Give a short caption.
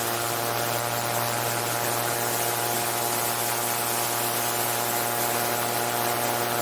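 Gyroplane's engine and pusher propeller running at steady power in flight, heard close up from a camera mounted on the airframe, with wind rushing past.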